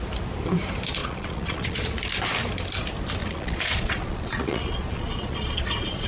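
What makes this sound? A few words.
snack wrapper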